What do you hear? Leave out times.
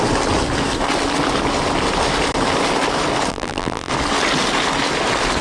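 Bike riding noise: tyres rolling over a dirt trail strewn with leaves, with rattling and wind on the microphone.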